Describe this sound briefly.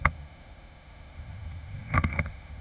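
Muffled walking and handling noise picked up through a GoPro's waterproof housing as a hiker walks: a low rumble with scattered clicks and knocks from footsteps and gear.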